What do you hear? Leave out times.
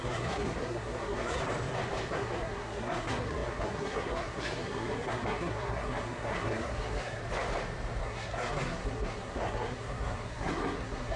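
Ryutetsu 5000-series electric train pulling away and accelerating, heard from inside the car. Its motor tone rises slowly in pitch.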